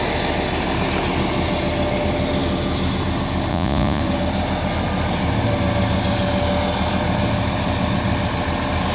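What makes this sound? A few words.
loader engine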